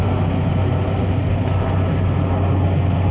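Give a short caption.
Steady low motor hum under a faint hiss, even in level, like an engine running at a distance.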